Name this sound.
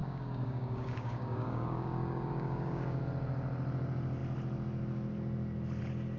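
motorboat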